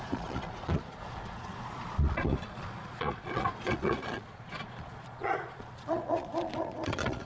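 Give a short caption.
Flat roof tiles clacking and knocking against each other as they are lifted and stacked by hand. The knocks come at irregular intervals, singly and in quick clusters, over a low steady hum.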